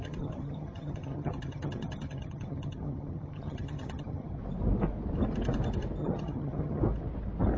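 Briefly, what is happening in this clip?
Military-style Jeep driving slowly on a rough gravel track, its engine running low and steady under a loose metallic rattle of body parts and fittings.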